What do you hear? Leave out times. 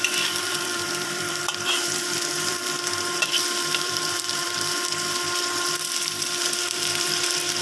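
Tanigue (Spanish mackerel) steaks and shallots frying in oil in a wok: a steady sizzle over a constant motor hum, with occasional short taps and scrapes of a metal spatula against the pan.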